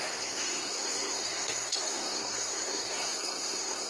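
Steady high-pitched insect chorus, a drone in two tones, with two sharp clicks about one and a half seconds in, the second louder.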